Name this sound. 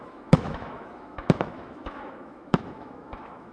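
fireworks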